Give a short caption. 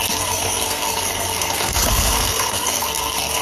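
Water running in a thin steady stream from a pet bird bath's small faucet into its basin, with a faint steady hum under it. A few brief splashes break in here and there.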